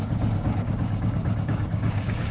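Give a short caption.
An engine idling steadily with a low, even running sound.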